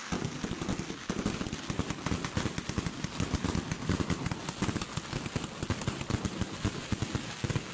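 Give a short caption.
Dense, continuous fireworks.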